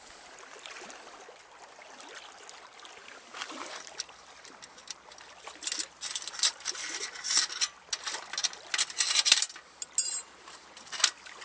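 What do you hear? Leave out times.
A soft steady hiss with a few faint handling sounds.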